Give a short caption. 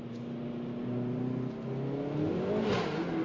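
Hyundai i30 N's 2.0-litre turbocharged four-cylinder, heard inside the cabin, pulling through the gears: the engine pitch climbs in several runs and drops back at each shift.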